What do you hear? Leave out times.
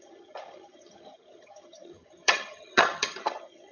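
A hand rubbing marinade paste over a whole chicken on a stainless steel plate, the plate clinking and clattering now and then.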